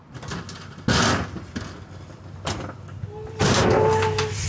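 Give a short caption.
A metal curtain rod being handled.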